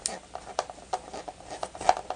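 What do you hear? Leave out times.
Small hand screwdriver driving a screw into the tail of a foam RC model plane.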